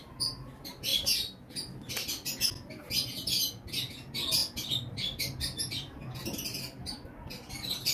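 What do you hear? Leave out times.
Plastic-insulated electrical wires being handled and worked close up: irregular rustling and light clicking throughout.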